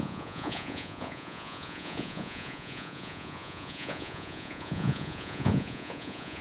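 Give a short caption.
Water spraying steadily from a hand-held bath sprayer onto a dog's coat in a grooming tub.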